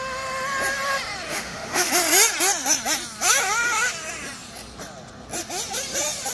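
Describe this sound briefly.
Nitro-powered 1/8-scale RC buggy engine screaming at high revs.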